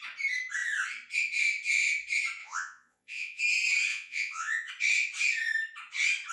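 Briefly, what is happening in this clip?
Amazon parrot squawking.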